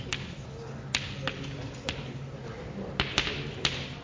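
Chalk on a blackboard: a few sharp, faint ticks and light scratches as words are written, over a steady low room hum.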